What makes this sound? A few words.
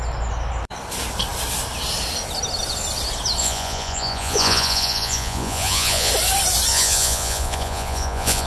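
traffic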